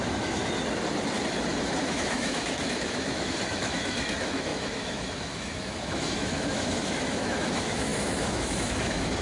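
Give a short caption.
Freight train cars rolling past close by: loud, steady noise of steel wheels running on the rails under double-stack intermodal cars, boxcars and a covered hopper.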